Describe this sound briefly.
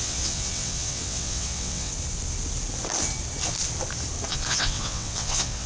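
Steady outdoor background hiss.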